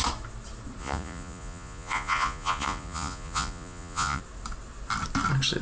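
Computer keyboard keys clicking in irregular short runs of typing.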